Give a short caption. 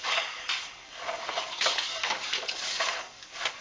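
Scrapes, rubbing and scattered sharp knocks from a chimney inspection camera being worked down a masonry flue.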